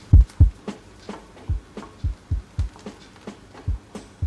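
Wooden spoon knocking and scraping against a frying pan as onion and garlic are stirred continuously over medium-high heat: a string of short knocks, about three a second, the loudest near the start.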